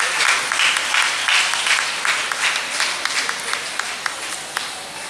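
Audience applauding, the claps dense at first, then thinning out and dying away about five seconds in.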